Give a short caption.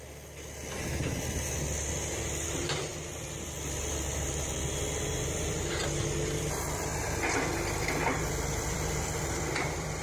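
Heavy diesel engines running steadily.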